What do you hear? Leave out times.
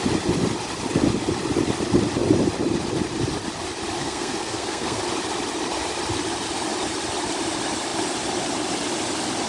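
Steady rush of river water pouring over a low weir into white water below.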